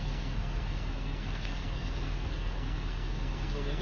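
Steady low engine hum with a noisy rumble over it.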